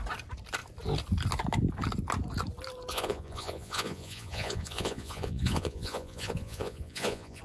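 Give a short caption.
Two mini pigs chewing and crunching food off the ground with many sharp crunches, with a few low grunts now and then.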